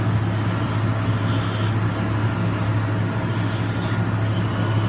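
Electric box fan running with a steady hum and rush of air. A Siberian husky puppy gnaws faintly on a rubber Kong toy.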